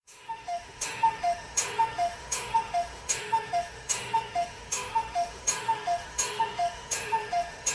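Anton Schneider mechanical cuckoo clock striking the hour. Its bellows-driven cuckoo call (a high note, then a lower one) repeats steadily about every three-quarters of a second, each call with a ringing strike of the clock's gong.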